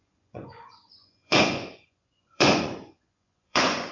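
A coconut struck hard three times, about a second apart, against a hard surface to crack it open as a puja offering, after a lighter knock near the start.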